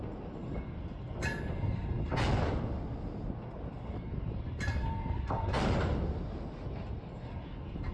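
A destroyer's 5-inch deck gun firing in a steady series: two heavy booms about three and a half seconds apart, each preceded by a short metallic clank from the mount. A steady low rumble lies under it.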